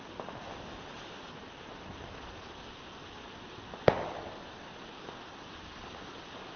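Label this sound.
firework fountain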